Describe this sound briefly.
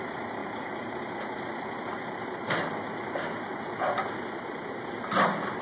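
A vehicle engine idling steadily.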